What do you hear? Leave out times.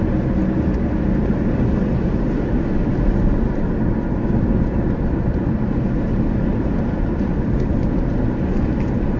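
Steady road and engine noise heard from inside a moving car.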